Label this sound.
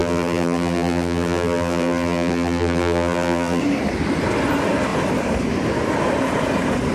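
freight train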